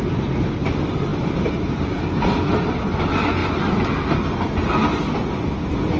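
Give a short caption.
Freight train of steel hopper wagons rolling past at close range: steady noise of steel wheels on the rails.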